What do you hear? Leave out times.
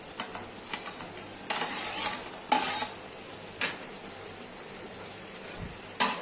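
Pre-fried cauliflower florets going into a pan of onion, ginger and spice paste that is sizzling as it is fried down. A spatula scrapes and knocks against the pan in about eight short, irregular strokes as it is stirred.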